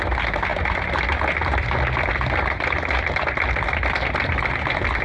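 Crowd applauding: a steady, dense patter of many hands clapping at once.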